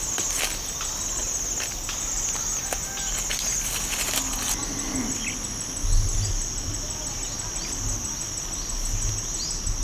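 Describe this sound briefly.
Steady high-pitched drone of insects.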